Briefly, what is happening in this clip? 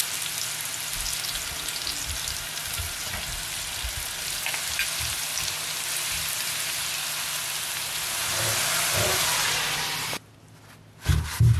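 Chopped scallions hitting hot vegetable oil.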